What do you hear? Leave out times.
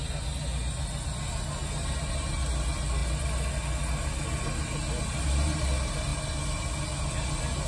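Car engine idling with a low rumble.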